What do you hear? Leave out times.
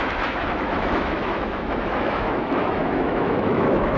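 A formation of BAE Hawk T1 jets flying past, their Rolls-Royce Turbomeca Adour turbofans making a loud, steady rushing jet noise.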